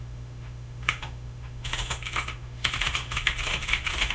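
Typing on a backlit computer keyboard: a few keystrokes about a second in, a short run near the middle, then fast continuous typing for the last second and a half.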